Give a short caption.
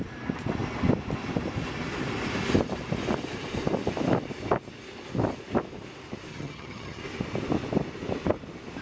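A long container freight train rolling past. The wagons make a continuous rumble, with repeated clacks as the wheelsets pass over the rail joints.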